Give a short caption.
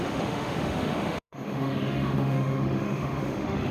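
Flood-swollen Swat River rushing past in a loud, steady roar of muddy water.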